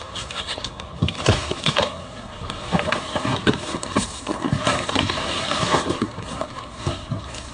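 Unpacking a large portable generator from its cardboard shipping box: cardboard flaps and plastic wrap rustling and crinkling, with scattered knocks as the heavy machine is pulled out over the box's wood base. One sharp knock about a second in is the loudest.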